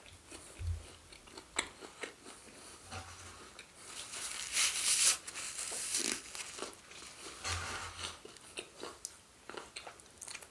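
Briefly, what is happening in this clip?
Close-miked chewing: wet mouth sounds and crunching as a bite of seared steak is chewed, irregular and continuous.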